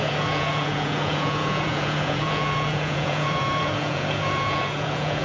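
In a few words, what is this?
reversing beeper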